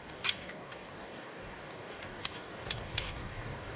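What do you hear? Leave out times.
Steady rain falling, with about five sharp clicks or clinks over it.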